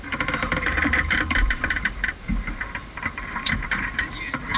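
Wind rumbling on an action camera's microphone, with a quick run of small clicks and rattles close by, thickest in the first couple of seconds.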